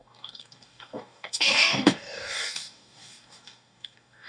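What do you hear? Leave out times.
A person drinking from a can: small swallowing and mouth sounds.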